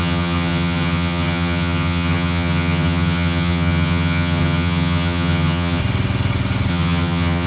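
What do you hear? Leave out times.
Ford tractor engine running steadily under load, driving a Hesston 1000-series disc mower that is cutting standing hay.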